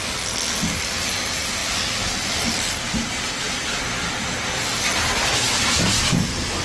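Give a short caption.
Electric dog grooming clippers running steadily as they shave through a matted coat.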